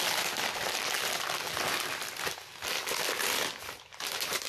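Gift packaging crinkling and rustling as a present is unwrapped by hand, in several bursts with short pauses, thinning out near the end.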